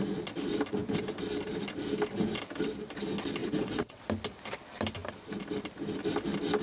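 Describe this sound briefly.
Hacksaw blade sawing back and forth in quick regular strokes along a line in thin sheet steel held in a vise, grooving the fold line so the metal will fold flat.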